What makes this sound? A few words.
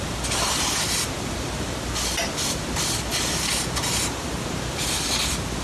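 charcoal on paper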